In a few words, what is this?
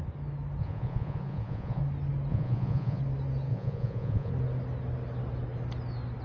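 engine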